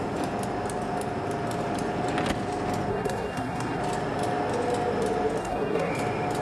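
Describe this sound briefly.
Class 91 electric locomotive standing at the platform with its pantograph raised, its onboard equipment and cooling fans running with a steady hum and whine.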